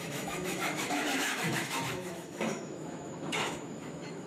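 Hacksaw cutting through a PVC pipe in quick back-and-forth strokes for about two and a half seconds. Then come two sharp knocks, the second louder, about three and a half seconds in.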